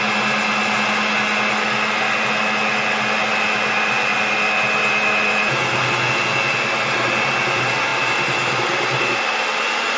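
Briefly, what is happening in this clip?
Electric hand mixer beating eggs and sugar in a glass bowl: a few light knocks.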